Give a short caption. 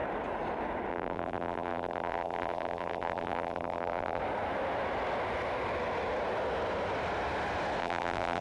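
Concorde's Olympus 593 turbojets at full takeoff power with the afterburners (reheat) lit during the takeoff roll.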